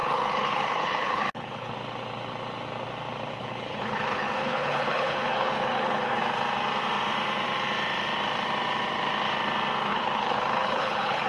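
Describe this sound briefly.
Belt grinder running as a steel knife blade made from plow parts is ground against its abrasive belt, a loud steady hiss.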